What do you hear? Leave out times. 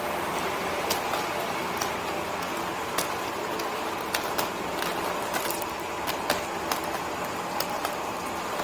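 Steady ambient hum with scattered light clicks and taps throughout.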